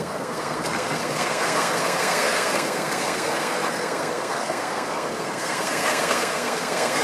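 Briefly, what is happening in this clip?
Wind gusting on the microphone over the wash and splash of choppy river water.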